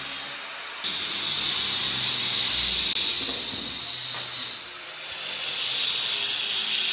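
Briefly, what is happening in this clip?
Handheld power cutter cutting into a masonry wall.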